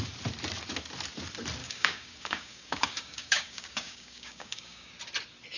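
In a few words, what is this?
footsteps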